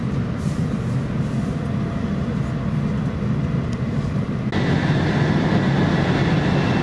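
Steady low rumble inside a car of an E4 series Max double-deck Shinkansen as it stands at or slowly leaves a station. About four and a half seconds in, the sound changes abruptly to a louder running noise with a faint steady high whine.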